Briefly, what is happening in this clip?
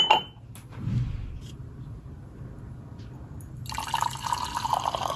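Liquid poured into a glass.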